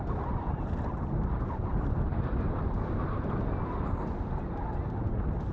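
Wind buffeting the camera microphone with a steady low rumble.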